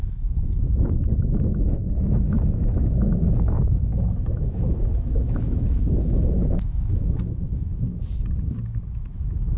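Wind buffeting the camera microphone, a steady loud low rumble, with a single sharp click about six and a half seconds in.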